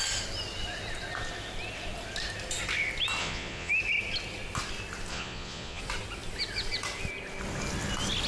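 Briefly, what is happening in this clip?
A small metal spoon clinking and scraping against a miniature brass pot and plate as chopped onions are added and stirred, in a series of short sharp clicks. Birds chirp in the background.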